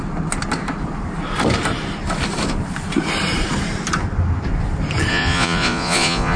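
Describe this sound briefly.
Scattered small clicks and metallic taps as a screwdriver and fingers work the choke linkage on a Nissan Micra K10's carburettor.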